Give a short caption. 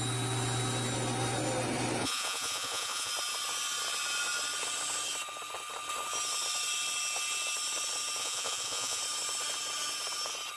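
Central Machinery 8x12 bench-top lathe running while a cutter shapes a spinning wooden dowel into a row of beads.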